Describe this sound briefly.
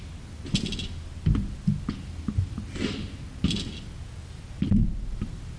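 Hockey stick knocking balls across a hard floor: a string of sharp, irregular knocks and clacks with a few short scrapes.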